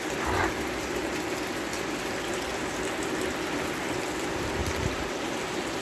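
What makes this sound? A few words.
rain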